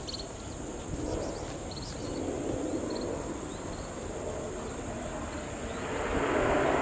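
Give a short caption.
Air Tractor AT-802A single-engine turboprop on its landing approach.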